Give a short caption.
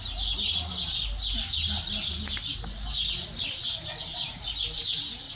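A steady chorus of high, rapid chirping with a faint low hum underneath.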